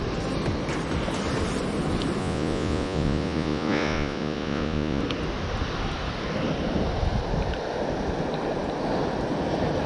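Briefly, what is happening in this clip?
Wind buffeting the microphone over the wash of surf breaking on a rocky shoreline: a steady rushing noise with no pauses.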